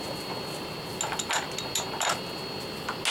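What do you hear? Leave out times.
Soft-faced mallet tapping a metal plate down in a milling vise: a dozen or so light, quick taps in irregular clusters, seating the workpiece flat in the vise.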